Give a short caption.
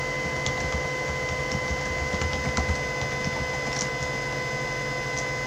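Computer keyboard being typed on in irregular spurts of taps and clicks, with a steady faint electrical whine underneath.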